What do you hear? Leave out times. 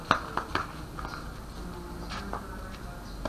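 Tennis ball hits and bounces on a hard court during a rally.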